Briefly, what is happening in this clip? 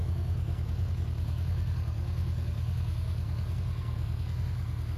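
Honda VFR800F's 782 cc V4 engine idling steadily.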